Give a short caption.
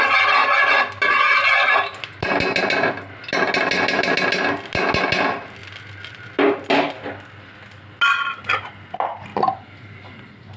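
Metal spoon scraping and stirring in an aluminium pot.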